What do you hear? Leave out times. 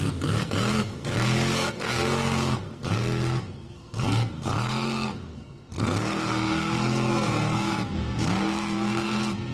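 Scarlet Bandit monster truck's engine revving hard over and over, the pitch climbing and falling with each throttle stab, with sudden drops as the throttle is cut.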